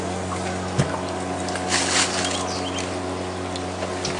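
A boat's motor running steadily with an even, low hum. Two sharp clicks break in, one at the very start and one about half a second in, and a short hiss comes a second later.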